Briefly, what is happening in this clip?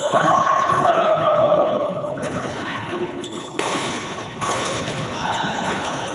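Badminton rally: sharp racket hits on the shuttlecock at irregular intervals, with players' voices and calls echoing in a large hall.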